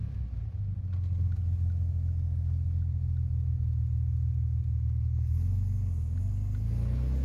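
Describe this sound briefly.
1938 SS Jaguar 3½ Litre's overhead-valve straight-six engine running.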